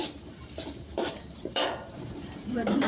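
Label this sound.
frying food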